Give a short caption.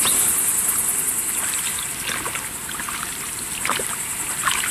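Steady, high-pitched chirring of insects with a fine rapid pulse, faint throughout, with a few isolated soft clicks.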